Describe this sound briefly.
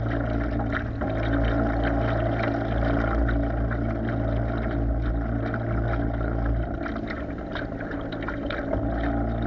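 Radio-controlled bait boat's motor running steadily, heard from on board with water splashing against the hull close by. The low hum dips briefly a few times.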